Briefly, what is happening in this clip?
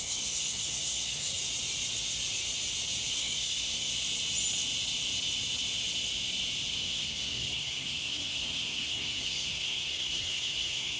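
Steady, high-pitched chorus of insects.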